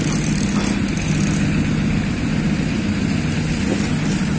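A steady, low engine hum, like a motor running at idle.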